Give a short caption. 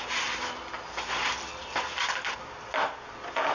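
Metal parts knocking and clanking as ballast coils and steel scrap are handled and set down on a sheet-metal tray, in irregular bursts that cut off abruptly a few times.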